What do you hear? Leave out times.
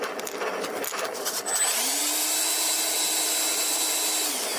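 Model jet rolling on an asphalt runway, heard from a camera on board.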